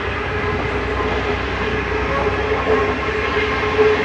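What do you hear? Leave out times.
Indian Pacific's long rake of stainless-steel passenger carriages rolling past on the rails: a steady rumble of wheels on track, with a steady tone held above it.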